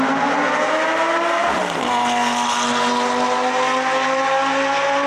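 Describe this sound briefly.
Lamborghini Gallardo Superleggera V10 engine under hard acceleration, its pitch climbing as the revs rise.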